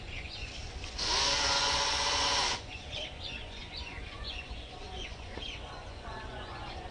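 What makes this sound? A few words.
spray pump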